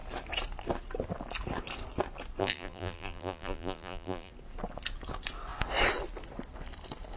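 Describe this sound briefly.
Biting and chewing a large rice wrap rolled in blanched kelp, with a steady run of small crunchy, wet mouth clicks. A few louder bites stand out at intervals.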